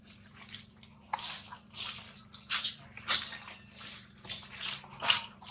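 Macaques grooming and shifting on dry leaf litter: a series of short, irregular rustles and soft clicks, with a few louder ones about three and five seconds in.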